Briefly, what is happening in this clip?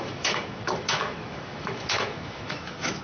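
Gas grill control knobs being turned, giving a series of about eight sharp, irregularly spaced metallic clicks.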